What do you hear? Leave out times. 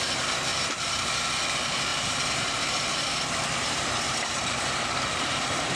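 Track-maintenance machinery engines running steadily.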